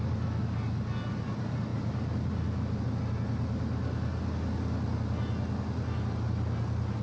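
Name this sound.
aircraft engine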